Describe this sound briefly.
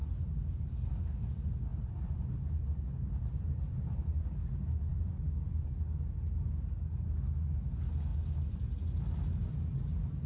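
Steady low rumble of a diesel-hauled Caltrain Gallery bilevel coach running at speed along the track, heard from inside the car.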